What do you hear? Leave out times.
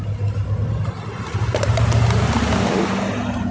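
An SUV drives past close by.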